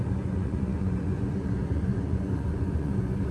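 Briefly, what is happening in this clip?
Newly installed Goodman MES80 gas furnace running in heat mode: a steady hum and rumble from its blower with airflow through the ductwork.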